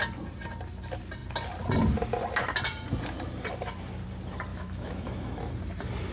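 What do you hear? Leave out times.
Small metallic clinks and scraping as lug nuts are handled and threaded onto the wheel studs by hand.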